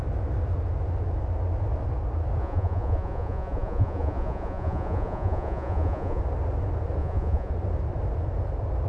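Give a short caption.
Car driving on a road.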